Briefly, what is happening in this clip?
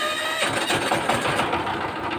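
A 1110 single-cylinder diesel engine of the Changfa power-tiller type is self-started.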